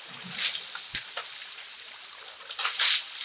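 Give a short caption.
Wild Asian elephants splashing and wading in a shallow forest pool.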